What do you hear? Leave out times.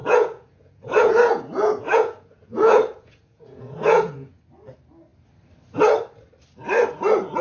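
Basset hound barking repeatedly in loud, deep single barks, often in quick runs of two or three with short pauses between, excited by a dog it sees on the TV.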